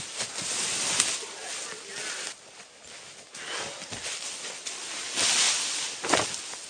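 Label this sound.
leaves rustling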